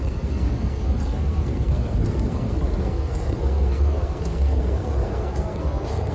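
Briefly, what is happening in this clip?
Night street ambience picked up by a handheld phone: a steady low rumble of wind on the microphone and traffic.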